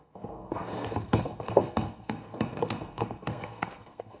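Small plastic spoons stirring glue-and-glitter slime in plastic tubs: a quick run of clicks and taps against the tub sides, starting about half a second in.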